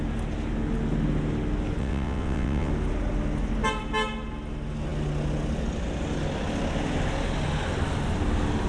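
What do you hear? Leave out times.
Street traffic on a rain-wet road.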